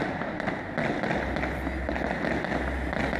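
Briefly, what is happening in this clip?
Fireworks display: aerial shells bursting in a rapid, continuous string of bangs and crackles.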